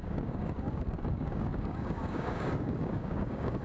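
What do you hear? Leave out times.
Heavy wind buffeting on the microphone of a motorcycle riding at highway speed, with the bike's engine running underneath.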